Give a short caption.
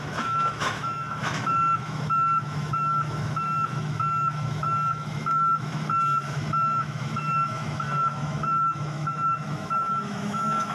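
Volvo wheeled excavator at work: a high warning-alarm beep repeating steadily and quickly over the steady running of its diesel engine, with occasional knocks.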